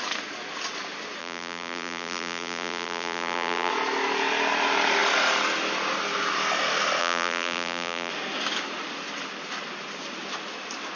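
A motor vehicle passing on the road, its engine and tyre noise building about three seconds in, loudest around the middle, then fading away, over a steady background hum, with a few faint clicks.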